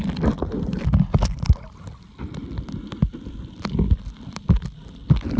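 Water sounds heard through a camera held under water: a muffled low rumble of moving water, with many irregular clicks and knocks.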